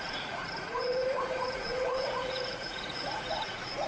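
Night wildlife ambience: insects trilling steadily while animals give many short, repeated arched calls, with two longer rising calls about one and two seconds in.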